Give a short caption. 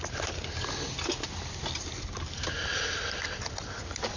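Scattered light clicks and taps of small gear being handled, over a low steady rumble.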